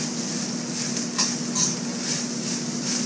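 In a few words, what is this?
spoon and wok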